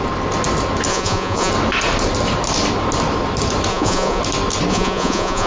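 Laptop keyboard being typed on: irregular runs of faint key clicks as shell commands are entered.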